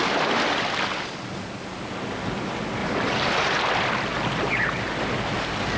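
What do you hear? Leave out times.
Sea surf washing on a beach: a hiss that swells and fades in two slow waves.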